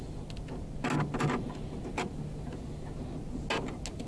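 Several light clicks and taps, about five spread over a few seconds, as a hand screwdriver works a screw into the sheet-metal front piece of a printer chassis, over a faint low hum.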